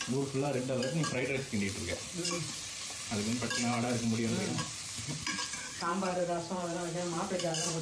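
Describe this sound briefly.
A spatula stirring and scraping shredded vegetables in a pressure cooker pan, making repeated squeaky scrapes of wavering pitch with occasional clicks of metal on the pan, over a steady frying sizzle.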